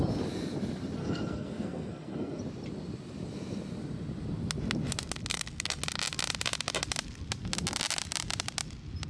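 A hand-held firework going off overhead, giving a rapid run of sharp crackling pops through the second half. Before it there is a rushing noise of wind on the microphone.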